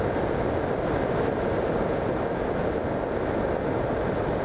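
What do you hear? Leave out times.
Bixler 1.1 RC plane's stock electric motor and propeller running in flight, a steady whine under a dense rush of wind over the camera mounted on the airframe.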